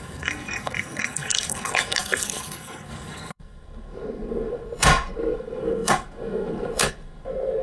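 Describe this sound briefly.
Soft, scattered crunching of fingers pressing into sand.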